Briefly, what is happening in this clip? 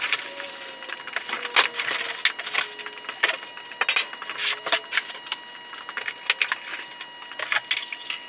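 Irregular metallic clinks and clanks of steel plow wing extension parts, hardware and hand tools being handled and set down on a concrete floor. Under them runs a faint steady hum.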